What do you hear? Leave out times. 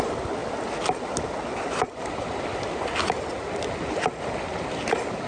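A cleaver-style kitchen knife chopping bell peppers and carrots on a wooden cutting board.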